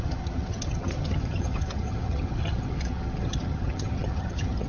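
A person chewing a mouthful of food, with soft irregular clicks and smacks from the mouth over a faint steady background hum.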